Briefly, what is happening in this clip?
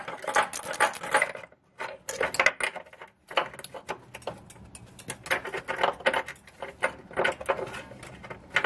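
Carriage bolts clinking and rattling against the metal of a Jeep Cherokee frame rail as they are fished by hand through a hole into it, in quick, irregular clicks and knocks with short pauses.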